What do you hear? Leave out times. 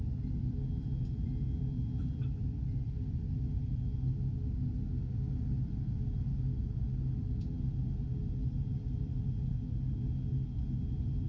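Steady low drone of a turboprop airliner's engines heard inside the passenger cabin while the aircraft taxis, holding an even pitch and loudness throughout.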